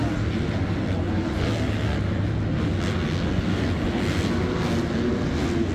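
Several 250cc four-stroke supercross dirt bikes running on the track at once, their engines merging into a loud, continuous din that wavers as riders rev on and off.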